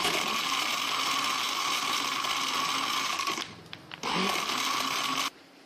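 Westpoint countertop blender running at speed, blending milk, apple and ice cubes into a shake. It runs steadily for a few seconds, drops out briefly, runs again for about a second and then cuts off suddenly.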